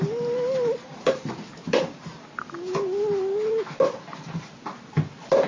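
A Boston terrier giving two drawn-out whining yowls, each about a second long and rising slightly in pitch. Between and after them come a few sharp knocks, the loudest near the end.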